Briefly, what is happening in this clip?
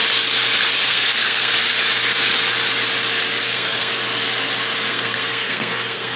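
N scale model trains running on the track.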